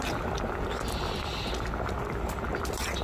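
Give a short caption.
Mackerel-and-radish braise simmering in its cloudy rice-water broth in a wide cast-iron pan: a soft, steady bubbling with small crackles.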